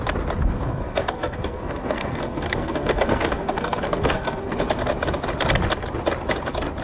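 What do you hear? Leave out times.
Marti rental electric scooter in motion.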